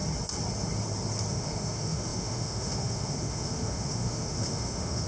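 Tap water running steadily into a stainless steel sink, with a few faint clicks of kitchen scissors cutting into a trout's belly.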